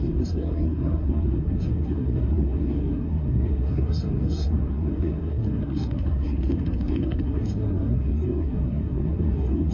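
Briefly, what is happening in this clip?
Steady road and engine rumble inside a car cruising at highway speed, with scattered light ticks.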